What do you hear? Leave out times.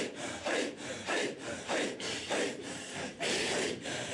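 A circle of men chanting a Sufi hadra dhikr together.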